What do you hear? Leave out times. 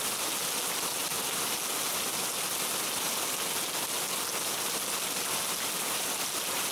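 Steady rain falling in a forest: an even, unbroken hiss of many small drops that neither builds nor fades.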